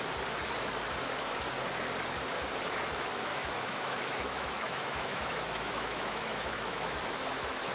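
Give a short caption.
Fast, shallow water of a river riffle rushing steadily over rocks, a close, full wash of moving water.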